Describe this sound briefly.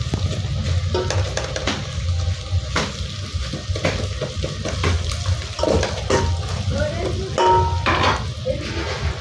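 A metal spoon stirring and scraping food in an aluminium pot, clinking irregularly against the pot's side, over a steady frying sizzle.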